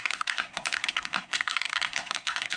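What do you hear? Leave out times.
Continuous typing on a Royal Kludge RK Round mechanical keyboard with stock pre-lubed RK Pink switches and round typewriter-style keycaps: a dense, quick clatter of key presses.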